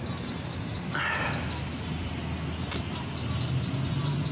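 Night chorus of crickets and other insects: steady rapid chirping over a constant high drone. A brief rustle comes about a second in, and a single sharp click comes near the three-second mark.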